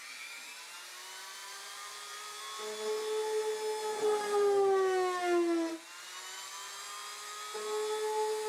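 A handheld rotary tool with a grinding stone starts up and speeds up to a steady high whine, then grinds through a fiberglass hood. The whine gets louder and drops in pitch twice as the stone bears into the fiberglass, about two and a half seconds in and again about seven and a half seconds in, picking back up in between.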